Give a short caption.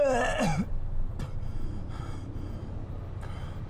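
A man coughing and groaning in pain while doubled over.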